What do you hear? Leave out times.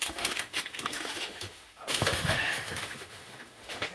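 Irregular knocking, clicking and rustling.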